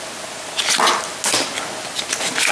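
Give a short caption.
Trading cards handled in a stack, faint clicks and flicks of card against card.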